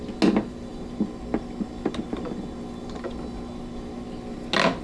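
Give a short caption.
Aquarium pumps running with a steady hum, while equipment is handled with scattered clicks and knocks.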